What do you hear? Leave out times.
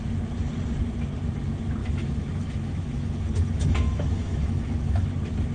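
Toyota 2JZ inline-six in a turbocharged drag car idling steadily, heard from inside the cockpit, with scattered clicks and knocks as the driver moves about and climbs out.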